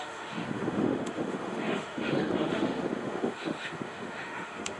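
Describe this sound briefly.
Indistinct shouting voices of players and spectators across an outdoor soccer field.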